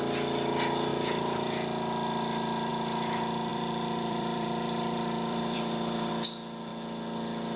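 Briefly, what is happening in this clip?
Electric air compressor feeding a paint spray gun, running with a steady motor hum and scattered faint clicks.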